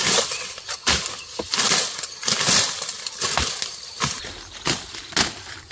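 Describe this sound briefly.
Sugarcane being cut by hand: irregular sharp chops and cracks from the stalks, with dry cane leaves rustling in between.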